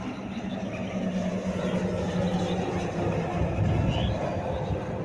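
Grob G 120TP trainer's turboprop engine and propeller droning as the aircraft flies past, a steady hum that swells to its loudest about three and a half seconds in.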